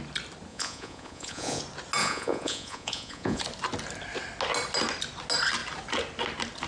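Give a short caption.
Irregular light clinks and taps of spoons and chopsticks against ceramic bowls and an earthenware pot during a meal, a dozen or so scattered through.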